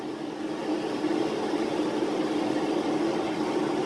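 Beef filling simmering in a cast-iron skillet while two wooden spatulas stir it, over a steady low hum.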